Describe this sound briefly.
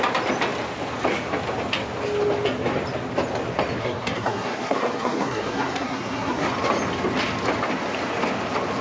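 A passenger train running along the line, heard from on board: a steady rolling rumble with the irregular clickety-clack and rattle of the wheels over the rail joints.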